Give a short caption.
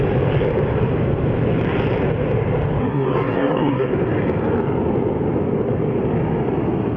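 F-15E Strike Eagle twin-turbofan jet taking off at night.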